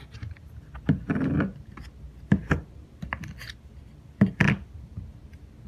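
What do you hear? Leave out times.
Scattered clicks and light knocks of 1/16 scale model truck wheels and tires being worked off their axles and set down, with a handful of sharper knocks among the small handling clicks.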